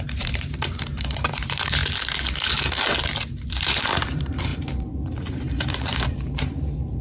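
Foil wrapper of a trading-card pack crinkling as it is handled and torn open, with a short, louder rip about three and a half seconds in, then fainter handling noise.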